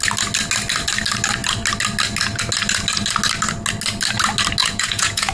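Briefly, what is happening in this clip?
Two eggs being beaten with chopsticks in a small white ceramic bowl.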